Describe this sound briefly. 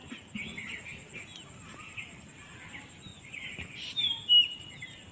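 Birds chirping steadily.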